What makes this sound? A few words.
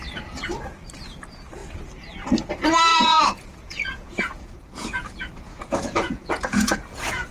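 goat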